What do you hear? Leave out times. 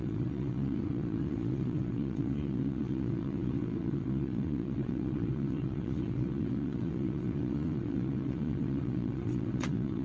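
Steady cabin noise of a Boeing 737-800 in flight: its CFM56-7B engines and the airflow over the fuselage heard from a seat by the wing, a low, even rumble.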